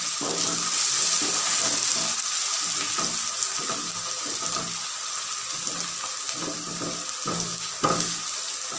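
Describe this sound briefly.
Chopped tomatoes and green chillies sizzling in hot oil with fried onions in a pot, stirred with a wooden spatula that scrapes the pan in regular strokes.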